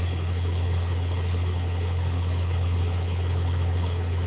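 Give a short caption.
A steady low hum.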